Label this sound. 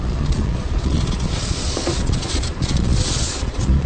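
packaging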